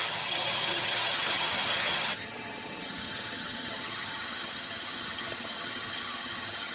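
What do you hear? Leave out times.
Handheld plasma cutter cutting a metal plate.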